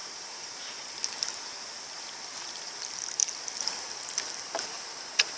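Water trickling and lapping around a bamboo raft as it moves along a river: a steady hiss with a few light splashes and clicks scattered through.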